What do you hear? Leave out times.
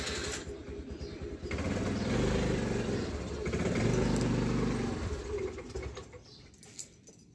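Honda Activa scooter's single-cylinder engine starting with a sudden loud onset and running as it pulls away.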